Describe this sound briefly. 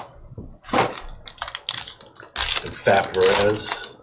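Trading cards and a foil pack being handled: light clicks, rustles and cards sliding against one another.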